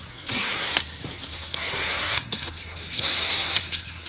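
Aerosol marking paint sprayed from a can on a wand in short hisses, three of them about a second apart, as bed outlines are painted onto bare dirt. Footsteps and faint bird chirps sound between them.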